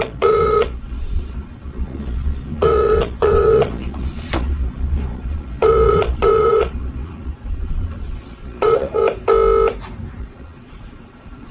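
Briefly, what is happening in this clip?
Phone ringback tone heard through a mobile phone's loudspeaker.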